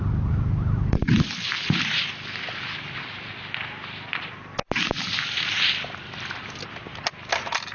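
Loud 7.62×51mm rifle shots on a fullbore range, one about a second in and a heavier one about four and a half seconds in, each trailing off in an echo. Near the end come sharp metallic clicks as the K98k Mauser bolt is worked to reload.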